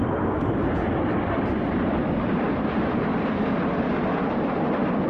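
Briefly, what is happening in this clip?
Loud jet noise from BAE Hawk T1 jet trainers flying a display.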